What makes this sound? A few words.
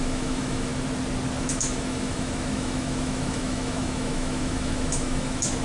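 computer mouse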